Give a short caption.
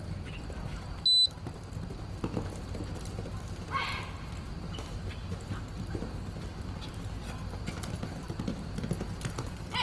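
A horse galloping a barrel racing pattern on arena dirt.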